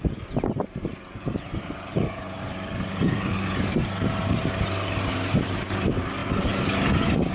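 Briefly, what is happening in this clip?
1975 Piper PA-28R-200 Arrow's four-cylinder Lycoming engine and propeller at full takeoff power: a steady drone that grows louder as the plane accelerates down the runway and passes. It keeps running as the plane lifts off and climbs away.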